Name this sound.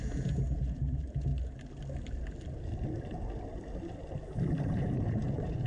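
scuba regulator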